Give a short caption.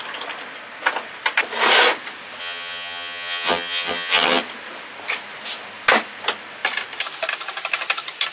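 Screws being tightened by hand into the wooden boards of an iron-pipe shoe rack.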